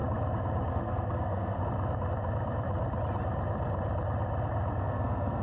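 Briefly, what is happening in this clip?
Motorcycle engine running steadily at low speed as the bike rolls slowly.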